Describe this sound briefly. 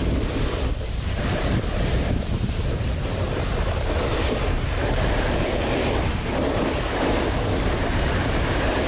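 Wind buffeting the microphone of a camera carried by a snowboarder riding down the slope, a heavy continuous rush with uneven swells, over the scrape of the board's edges on hard, icy snow.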